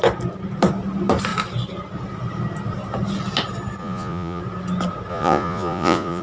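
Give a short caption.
A metal spoon stirring thick fritter batter in a stainless steel bowl, clinking sharply against the metal.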